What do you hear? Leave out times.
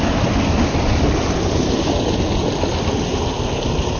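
Water from a 7.5 HP solar tubewell's 4-inch discharge pipe gushing and splashing into a concrete tank, a steady rushing.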